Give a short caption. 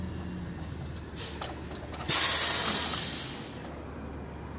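Republic Services Peterbilt 520 CNG front-loader garbage truck with a Cummins Westport L9N natural-gas engine.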